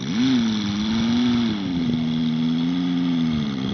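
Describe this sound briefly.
Moki 150 cc five-cylinder radial engine of a large RC model TBM Avenger running at low throttle as the plane taxis.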